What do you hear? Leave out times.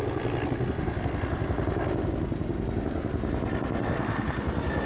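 Firefighting helicopter with a two-bladed main rotor flying past low overhead.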